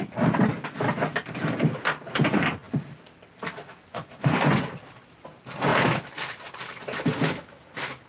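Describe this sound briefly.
Hand rummaging through craft embellishment storage.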